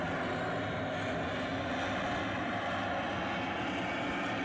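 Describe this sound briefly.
Harrier jump jet's Rolls-Royce Pegasus turbofan running at high power in a hover, a loud, steady jet noise with whining tones running through it.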